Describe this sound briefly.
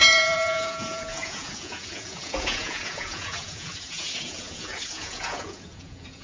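Water running steadily from a hose onto a wooden cutting board and fish as they are rinsed, with a few knocks as the fish and knife are handled.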